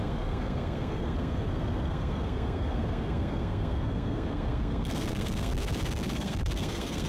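Steady aircraft engine noise heard from inside the cabin during takeoff, with a thin high whine over it. About four and a half seconds in it cuts abruptly to a brighter, hissier rushing noise.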